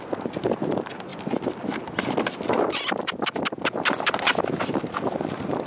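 Hoofbeats of a newly shod draft-cross horse on gravel as it is led in hand: irregular footfalls with gravel crunch, the horse breaking into a trot. Near the middle comes a quick run of about seven sharp clicks.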